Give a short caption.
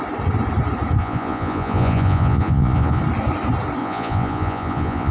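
Uneven low rumbles and soft knocks from handling near the microphone, over a steady faint hum.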